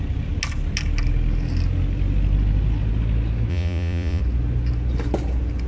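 A few sharp, light clicks and knocks from an angler handling the landing net and tackle over a netted carp, two or three about a second in and another near the end, over a low steady rumble.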